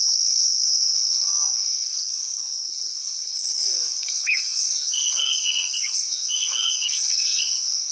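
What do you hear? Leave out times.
A steady, high-pitched chorus of insects.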